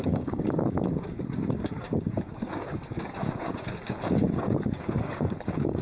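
Wind buffeting the microphone over water rushing and slapping along the hull of a small sailing dinghy under way, a dense, irregular roar throughout.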